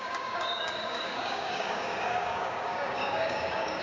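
A handball bouncing on an indoor court floor amid voices in a sports hall, with a couple of brief high-pitched squeaks.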